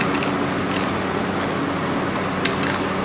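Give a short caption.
Eating sounds: a handful of short, sharp clicks and smacks of chewing and hand-eating.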